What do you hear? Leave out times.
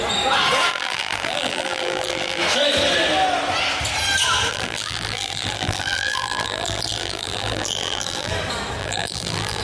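Basketball bouncing on a hardwood gym floor during play, with overlapping crowd voices and shouts, echoing in a large gymnasium.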